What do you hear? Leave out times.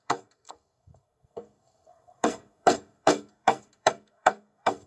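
Mallet striking a wood chisel, cutting a joint notch into a timber beam.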